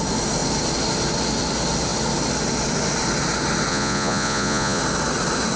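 Diet Coke fizzing in a glass beaker as powdered Mentos candy shell makes it foam up slowly: a steady, quiet hiss that grows slightly louder, with a faint tick about four seconds in.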